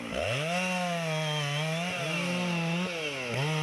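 Two-stroke chainsaw felling a pine: the engine revs up sharply just after the start and runs steady at full throttle as the chain cuts into the base of the trunk, its pitch dipping briefly a few times under the load of the cut.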